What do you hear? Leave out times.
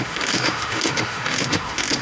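Mini socket ratchet clicking in quick, uneven runs as an 8 mm screw is backed out of a dashboard vacuum actuator, with small metal-on-plastic handling clatter.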